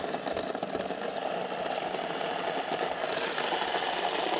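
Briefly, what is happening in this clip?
Prestige electric grain grinder with granite grinding stones running steadily, milling grain into flour.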